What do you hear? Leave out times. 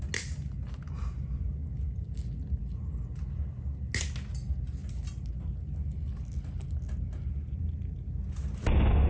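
Stainless toenail nippers snapping through thick, overgrown toenail.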